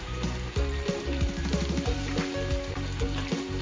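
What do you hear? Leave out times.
Meatballs sizzling as they fry in a nonstick pan, with a metal spoon clinking and scraping against the pan as they are turned.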